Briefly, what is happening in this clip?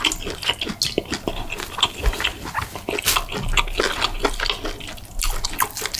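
Close-miked wet chewing and mouth sounds of eating fufu with egusi soup: many irregular sticky smacks and small clicks, with a few louder smacks.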